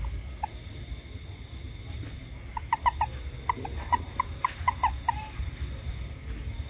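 A frog calling at night: a single short cluck or two about half a second in, then a quick, irregular run of about a dozen short clucks in the middle.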